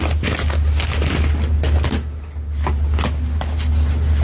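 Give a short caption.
Foil wrapper of a Pokémon trading card booster pack being torn open and crinkled.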